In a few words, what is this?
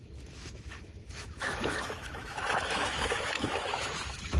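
fish splashing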